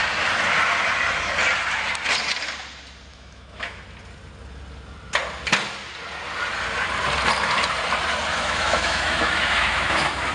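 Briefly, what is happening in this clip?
1992 GMC Sierra 1500's 5.7-litre V8 running as the pickup drives slowly across a concrete floor.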